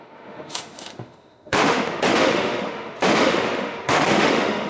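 Gunshots from a neighbouring shooter's firearm at an open-air range: six sharp shots from a little under two seconds in, irregularly spaced, each with a long echoing tail.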